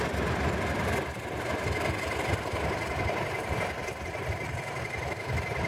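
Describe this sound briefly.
Engine of a Class 31 diesel locomotive (English Electric V12) running with a steady low rumble as it hauls a Network Rail test train along the platform.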